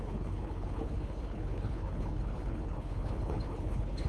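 Steady low rumble of an idling heavy diesel truck engine, with a few light clicks near the end.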